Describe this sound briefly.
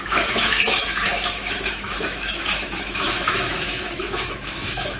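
String mop being rinsed in a bucket of water: uneven sloshing and swishing of water.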